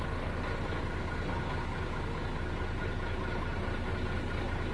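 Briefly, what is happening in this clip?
DAF XF 95.430's six-cylinder diesel engine idling steadily.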